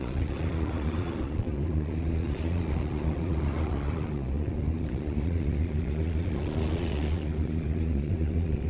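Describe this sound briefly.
Passenger ferry under way: its engine gives a steady low rumble with a constant hum, mixed with water rushing past the hull.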